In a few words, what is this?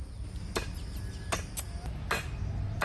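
mallet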